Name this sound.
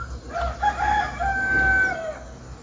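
rooster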